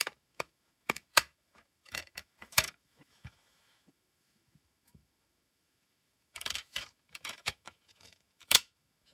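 Plastic DVD case clicking and clacking as it is handled and discs are pressed on and off the centre hub: a run of sharp clicks, a pause, then another run ending in one loud snap.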